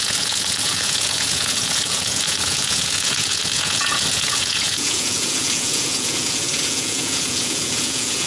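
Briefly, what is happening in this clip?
Salmon fillets sizzling in hot oil in a frying pan, a steady loud hiss of spitting oil.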